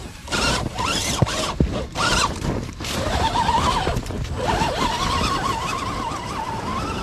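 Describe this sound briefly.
Radio-controlled scale crawler truck's electric motor and gearing whining, the pitch rising and falling with the throttle. Loud crunching and rustling come early on.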